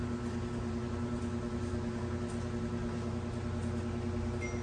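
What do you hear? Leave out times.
A steady machine hum with several fixed tones.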